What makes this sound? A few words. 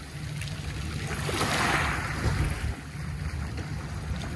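sea waves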